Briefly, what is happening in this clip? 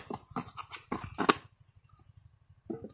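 Hand digging hoe chopping into wet soil and stones.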